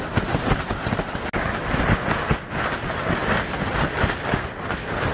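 Gusting windstorm wind with torn greenhouse poly plastic sheeting flapping and crackling, a dense run of irregular flaps with no let-up.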